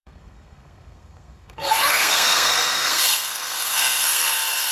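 Makita brushless circular saw starting about two seconds in, its whine rising as the blade spins up, then cutting steadily through a wooden 4x4 post.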